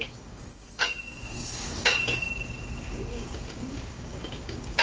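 Metal barbecue tongs clinking against a charcoal grill's grate as meat is turned: a few sharp metallic clicks, about a second in, two seconds in and near the end, the louder ones leaving a high ringing tone.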